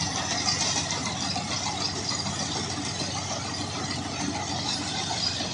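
A John Deere tractor runs under load, driving a straw reaper (bhoosa machine) that chops wheat stubble and blows the straw up a delivery pipe into a trolley. The engine and the machine's chopper and blower make a steady, continuous mechanical din.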